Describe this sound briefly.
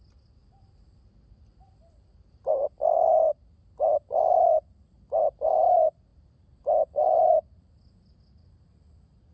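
Spotted dove cooing: short phrases of two or three low coos.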